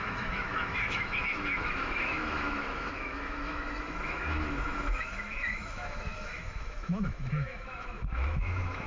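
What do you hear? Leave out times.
Electric drive of a modified Power Wheels racing kart running along an asphalt track, with a public-address voice in the background.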